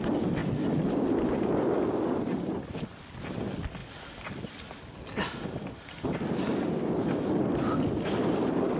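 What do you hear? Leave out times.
Giant Trance mountain bike ridden fast over dirt singletrack strewn with dry fallen leaves: tyres rolling and crunching through the leaves, with knocks and rattles from the bike over bumps.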